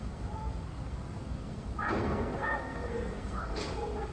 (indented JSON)
{
  "title": "berlin, wildmeisterdamm: gropiushaus, innenhof - the city, the country & me: inner yard of gropiushaus",
  "date": "2011-08-03 17:40:00",
  "description": "voices from the flats, busy workers, a man talking with his dog\nthe city, the country & me: august 3, 2011",
  "latitude": "52.43",
  "longitude": "13.47",
  "altitude": "48",
  "timezone": "Europe/Berlin"
}